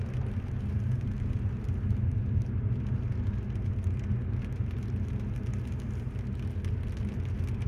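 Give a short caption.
Car cabin noise while driving: a steady low rumble of the engine and tyres on a wet, snow-covered road, heard from inside the car.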